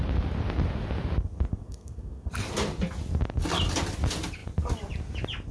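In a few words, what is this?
wing flapping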